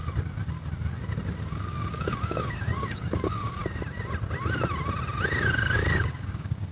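Electric drive motor and gears of a radio-controlled rock buggy whining as it crawls over rocks, the pitch rising and falling with the throttle, with scattered clicks of tyres and chassis on stone. The whine is loudest and climbs near the end, then cuts off suddenly.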